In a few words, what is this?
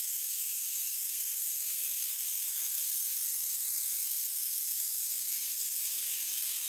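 hiss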